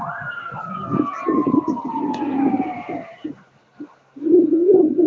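Emergency vehicle siren: a few quick rising yelps, then one long tone falling in pitch as it winds down over about three seconds, over a low rumble. A separate low wavering sound, about a second long, comes near the end.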